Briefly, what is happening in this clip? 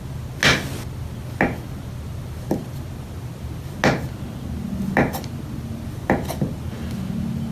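Knife slicing a solid bubble bar on a wooden cutting board.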